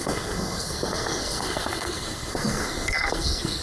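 Footsteps of a person walking on dry, sandy ground: a series of irregular short crunches and clicks.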